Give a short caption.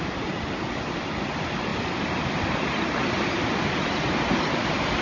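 Ocean surf breaking on a sandy beach: a steady, even rushing noise.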